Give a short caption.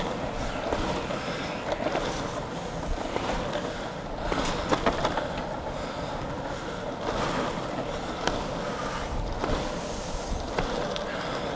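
Longboard wheels rolling on asphalt: a steady rumble with a few sharp clicks as the wheels run over cracks and joints in the road.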